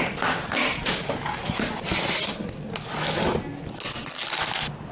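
A cardboard shipping box being cut open with a knife and its flaps pulled apart: an irregular run of scraping, tearing and rustling of cardboard and packing tape with a few sharp clicks, the longest rustle about four seconds in.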